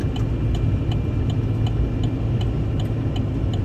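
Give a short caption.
Heavy truck's engine and road noise heard from the cab, a steady low rumble while driving.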